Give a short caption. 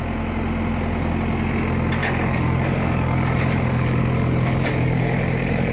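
JCB backhoe loader's diesel engine running steadily at a working speed of about 1400 rpm while the backhoe digs.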